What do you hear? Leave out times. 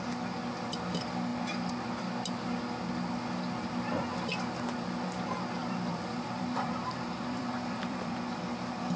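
Popcorn kernels popping inside a closed pressure cooker.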